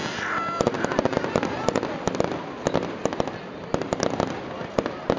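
Aerial fireworks bursting: a rapid, irregular series of sharp bangs and crackles.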